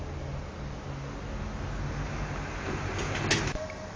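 A steady low mechanical hum, with a single sharp click about three and a half seconds in.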